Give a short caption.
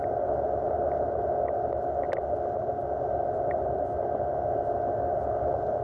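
Yamaha 40 hp two-stroke outboard motor running steadily with the boat under way, an even drone that holds its pitch, with a few light clicks over it.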